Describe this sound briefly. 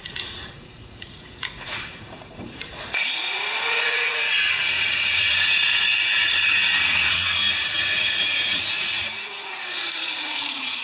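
Angle grinder with a cut-off wheel cutting through a metal bar clamped in a vise.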